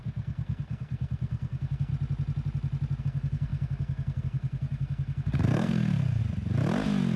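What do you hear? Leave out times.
Honda CB500X's 471 cc parallel-twin engine breathing through an aftermarket Scorpion slip-on exhaust.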